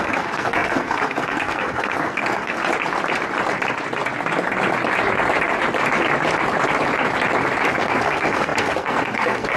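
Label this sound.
applause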